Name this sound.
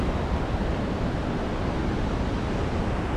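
waterfall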